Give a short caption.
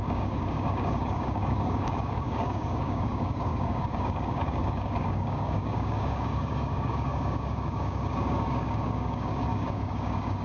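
Dirt-track race car engine running steadily at low revs, heard from inside the cockpit as the car rolls slowly in line behind other race cars.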